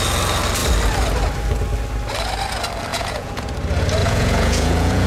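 Off-road 4x4 engine running under load, revving up in the last couple of seconds.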